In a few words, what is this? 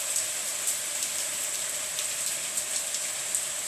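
rain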